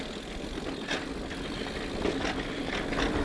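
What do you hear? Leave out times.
Mountain bike ridden on a dirt trail, heard from a helmet-mounted camera: tyre noise and frame rattle with a few knocks over bumps, and wind rumbling on the microphone.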